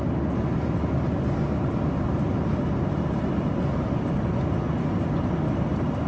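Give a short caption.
Steady cabin noise of a jet airliner in flight, the low rumble of the engines and rushing air heard from a window seat.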